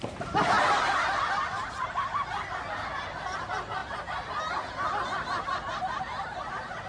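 A few knocks, then about half a second in loud chuckling laughter comes in suddenly and keeps going.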